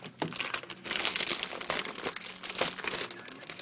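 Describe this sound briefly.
Clear plastic wrap crinkling as it is pulled off a new laptop.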